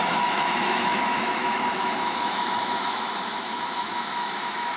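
Passenger train moving away and fading into the distance, its rolling noise dying down steadily, with a steady high whine over it.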